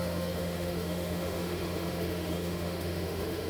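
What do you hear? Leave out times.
Bobcat T650 compact track loader's diesel engine running steadily under load while it works loose soil with a hydraulic ground-working attachment.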